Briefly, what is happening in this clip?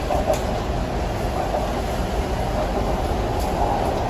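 MTR C-train metro car running, heard from inside the carriage: a steady rumble of wheels on rails with a motor hum over it that grows a little stronger later on.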